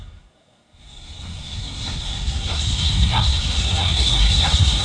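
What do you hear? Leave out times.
Steam locomotive standing in steam, hissing steadily over a low rumble, with a regular faint ticking.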